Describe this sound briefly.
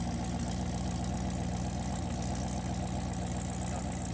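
Hot-rod car engine running steadily at low revs while the car creeps along at walking pace, a deep, even note throughout.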